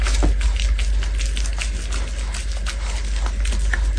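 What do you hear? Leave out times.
Hands rubbing and squeezing a wet kitten's soaked fur: soft wet squelching with many small crackling clicks, over a steady low hum.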